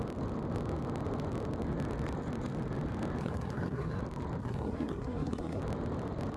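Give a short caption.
Car driving on a highway, heard from inside the cabin.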